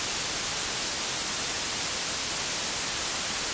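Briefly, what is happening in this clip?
Loud, steady static hiss spread evenly across all pitches.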